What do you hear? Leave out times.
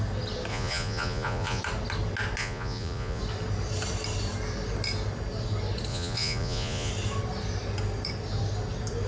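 Metal spoon clinking against a cut-glass bowl while stirring green chutney into yogurt.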